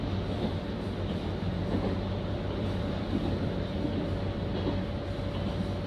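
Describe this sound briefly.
A JR Kyushu local train running, heard from inside the carriage: a steady low drone with scattered wheel clicks over the rail joints.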